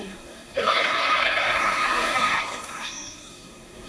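A dragon's screech from the episode's soundtrack, starting about a second in and lasting about two seconds, a harsh cry with a shrill wavering tone in it.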